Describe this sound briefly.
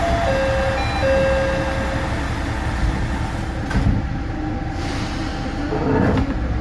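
KiHa 350 diesel railcar's engine running at idle with the train standing at a station.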